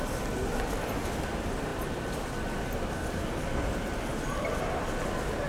Brighton railway station concourse, atmosphere, enter through barriers and walk to the front carriage of the 14:50 London bound train on platform 4.